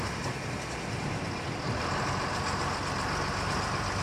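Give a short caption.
AEC 9.6-litre six-cylinder diesel engine of an RT double-decker bus running steadily under way, heard from on board the bus.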